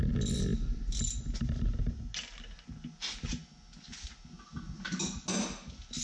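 Scattered metallic clinks and knocks of hand tools being handled on an engine, about half a dozen sharp ones after the first couple of seconds. A low rumble of handling noise comes first.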